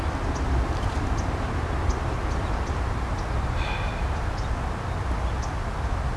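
Outdoor ambience: a steady low wind rumble on the microphone, with scattered faint, short high chirps of birds and one brief call about three and a half seconds in.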